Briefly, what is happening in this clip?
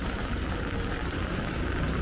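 Rain falling steadily, with many small drops ticking on nearby surfaces, over a low steady rumble.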